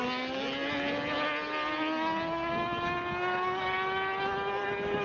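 A racing engine at full throttle, pulling hard in a high gear, its pitch climbing slowly and evenly.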